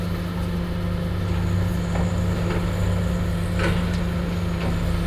Construction site, Excavator, Traffic sound
Taoyuan City, Taiwan